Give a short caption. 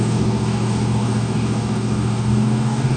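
Twin-turbocharged 5.3-litre LS V8 running.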